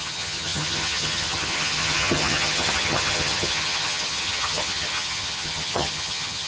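Fresh-cut potato chips sizzling steadily as they deep-fry in hot oil in a frying pan, stirred with a slotted metal spatula. One light knock near the end.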